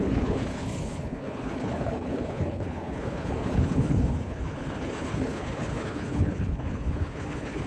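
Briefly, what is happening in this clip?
A train running past on the track: a steady, dense rumble of engine and wheels on rail.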